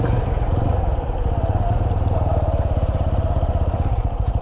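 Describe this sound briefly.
Single-cylinder engine of a TVS Apache 200 motorcycle running while being ridden, its pitch rising and falling with the throttle.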